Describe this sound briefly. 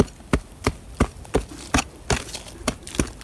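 A hand tool chopping into soil and roots on the forest floor.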